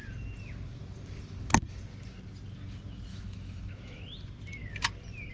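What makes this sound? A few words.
bird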